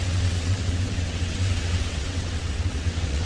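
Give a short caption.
Steady hiss of heavy rain, with a low hum underneath.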